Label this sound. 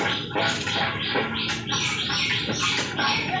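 animal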